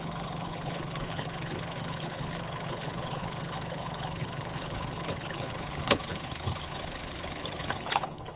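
Boat motor idling with a steady low hum, a sharp click about six seconds in and a few lighter knocks after it; the hum fades in the last second.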